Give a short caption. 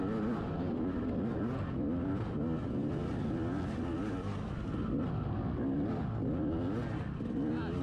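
Dirt bike engine heard from the bike itself under hard throttle in an off-road race, its pitch constantly rising and falling as the rider accelerates and backs off.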